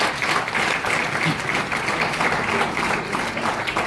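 Audience applauding, a dense steady patter of many hands clapping, with a few voices faintly in the mix.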